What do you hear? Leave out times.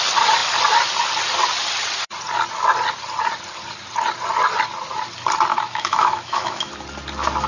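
Sugar syrup bubbling and sizzling in a nonstick pan as it cooks into caramel.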